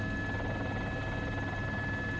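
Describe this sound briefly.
Airbus H125 (AS350 B3) helicopter heard from inside the cockpit: a steady low main-rotor drone under several constant high turbine whines, all unchanging.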